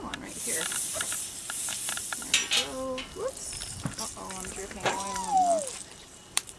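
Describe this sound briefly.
Oil sizzling on a Blackstone flat-top gas griddle.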